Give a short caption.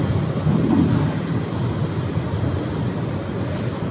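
Steady hum of tape-slitting workshop machinery.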